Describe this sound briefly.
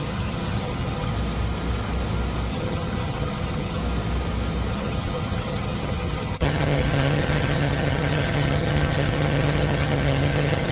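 Ingersoll-Rand towable air compressor running steadily.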